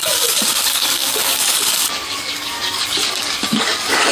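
Pieces of a banana snack sizzling as they are laid into hot mustard oil in a kadhai for shallow-frying. The hiss drops sharply about two seconds in, and a short louder burst comes near the end.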